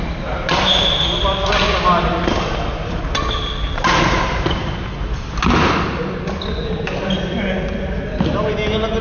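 Badminton rackets striking a shuttlecock during a rally, several sharp hits with the loudest crack about five and a half seconds in. Short high squeaks of court shoes on the floor come between the hits, echoing in a large sports hall.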